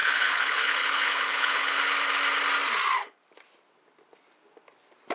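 Black & Decker Handy Chopper mini food processor running steadily as it chops pickles, then winding down with a falling pitch and stopping about three seconds in. A couple of light knocks follow near the end.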